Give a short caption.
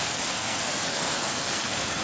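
Rushing water of Oshinkoshin Falls and the whitewater stream below it: a steady, even rush of falling water.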